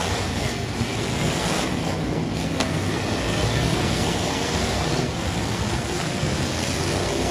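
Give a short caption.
Demolition derby cars and pickups revving their engines hard, several at once, the pitch rising and falling as they push into each other in the mud, with a few sharp knocks from the vehicles colliding.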